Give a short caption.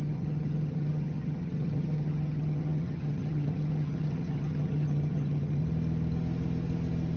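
Megasquirt fuel-injected GM 3.1L 60-degree V6 in an MGB GT, heard from behind at the tailpipe, running steadily at a raised speed.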